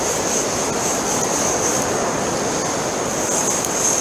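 Steady wash of sea surf on the beach, mixed with wind on the microphone, with a thin steady high whine running under it.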